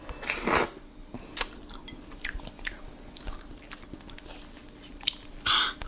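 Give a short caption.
Close-up eating of a soy-marinated raw crab: crab shell cracking and crunching between the teeth, wet chewing and sucking at the meat and roe, with three louder slurps spread through.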